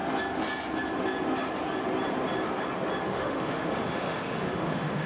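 Passenger train rushing past close by: the cream-and-brown Pullman coaches behind an EWS Class 66 diesel locomotive, a loud, steady noise of wheels rolling on rails with some clickety-clack.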